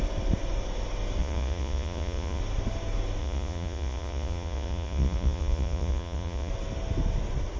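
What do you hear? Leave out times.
Electric multiple-unit train standing at the platform, its onboard equipment giving a steady hum with a few held tones, over a low rumble.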